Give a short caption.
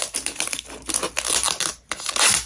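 Clear plastic packaging bag crinkling and tearing as it is pulled off a new sat-nav unit: a run of short, irregular rustles.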